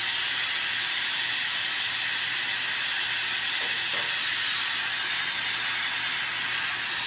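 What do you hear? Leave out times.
TurboTorch brazing torch flame hissing steadily as it heats a steel-to-copper tube joint for brazing.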